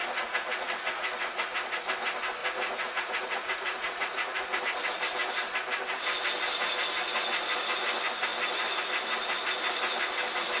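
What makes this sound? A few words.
metal lathe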